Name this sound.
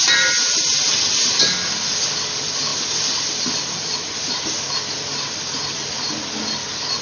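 frying food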